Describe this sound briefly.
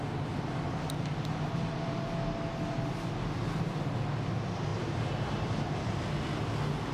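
Steady low mechanical hum with a rushing noise.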